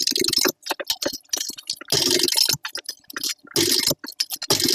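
Industrial walking-foot sewing machine (TechSew 2750 Pro) stitching slowly in short bursts through leather and fabric layers, its needle and feed mechanism clicking stitch by stitch with brief stops in between.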